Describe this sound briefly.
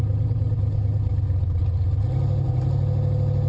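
Engine of a 1953 Chevrolet Bel Air drag car, heard loud from inside the cabin while the car drives slowly. The engine note shifts a few times as the throttle changes.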